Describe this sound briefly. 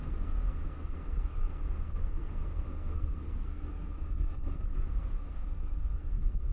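LiuGong motor grader's diesel engine running under load with a steady low drone and a steady high whine above it.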